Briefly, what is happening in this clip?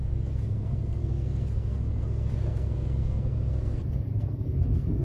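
A passenger ferry's engine runs at a steady cruising drone while the boat is under way.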